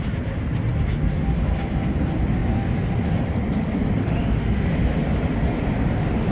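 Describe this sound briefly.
City street traffic at night: a steady low rumble of passing vehicles.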